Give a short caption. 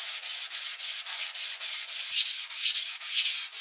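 Sandpaper being rubbed back and forth on a metal wrench by hand, in quick, even strokes.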